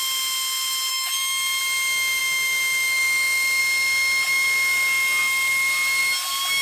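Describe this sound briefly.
Router spindle on a homemade CNC machine running at high speed with a loud, steady whine while its bit mills pockets into a wooden board.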